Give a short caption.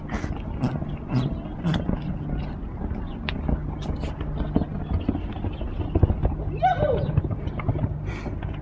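Grey horse cantering on a sand arena: an irregular run of soft hoofbeats, with faint voices in the background.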